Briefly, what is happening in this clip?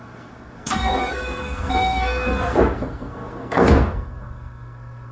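Sliding passenger doors of a Keio 8000 series train working.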